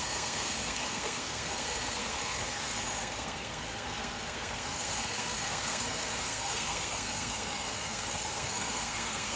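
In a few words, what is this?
sawmill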